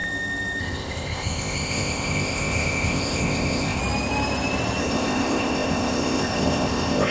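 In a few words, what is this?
lathe spindle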